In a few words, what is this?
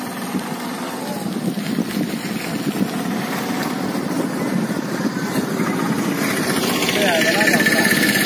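motor vehicle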